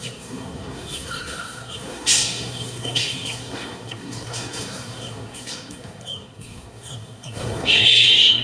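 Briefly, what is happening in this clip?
Budgerigars chirping.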